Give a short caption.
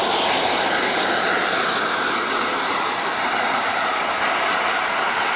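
Jet engines on a homemade go-kart running with a high whine that falls in pitch.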